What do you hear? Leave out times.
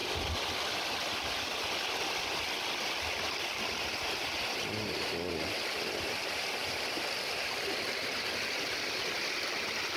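River water running over a stone ledge into a deep pool.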